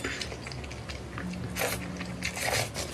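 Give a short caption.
A person slurping and chewing spicy Samyang instant noodles in thick sauce. The sound is a run of short, irregular wet slurps and mouth smacks.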